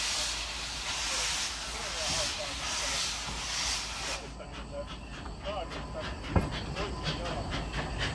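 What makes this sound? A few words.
steam locomotive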